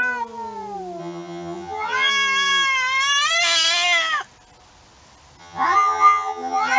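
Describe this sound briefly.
A grey tabby and an orange cat yowling at each other in a face-off. The drawn-out, wavering cries rise and fall in pitch, with the two voices overlapping.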